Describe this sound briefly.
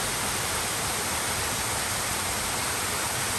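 Waterfall swollen with monsoon water, pouring in a steady, even rush.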